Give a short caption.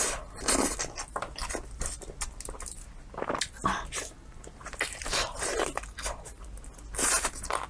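Close-miked eating of roast chicken: a person biting and chewing, heard as a long irregular run of short, sharp mouth clicks and chews.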